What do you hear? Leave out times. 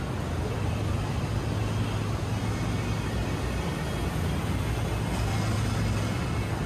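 Steady city traffic noise, a low rumble of vehicles running on the street below.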